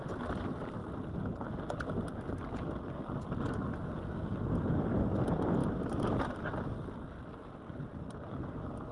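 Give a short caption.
Mountain bike riding fast down a dirt singletrack: wind buffeting the camera's microphone, with the tyres crunching over dirt and stones and the bike rattling over bumps. The noise swells and eases as the speed changes.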